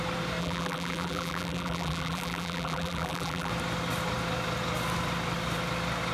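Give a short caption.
Fire engines' engines running steadily, a continuous low drone with a steady hum.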